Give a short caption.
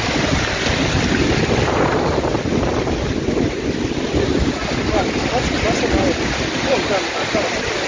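Wind buffeting the microphone over the rush of sea water and waves.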